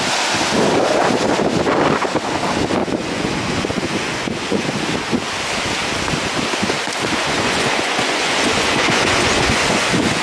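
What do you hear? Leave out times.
Wind buffeting the microphone over the steady wash of the sea below the cliffs.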